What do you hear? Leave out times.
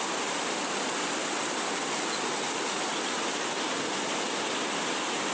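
A river in flood rushing over rock slabs in shallow rapids: a steady, even sound of white water, unbroken throughout.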